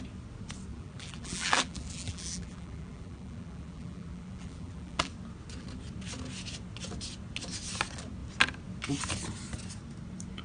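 Glossy reproduction lobby cards being handled by hand, sliding and tapping against each other and the paper packaging: scattered rustles and light card clicks, a rustle about one and a half seconds in and sharper clicks around five and eight and a half seconds in, over a steady low hum.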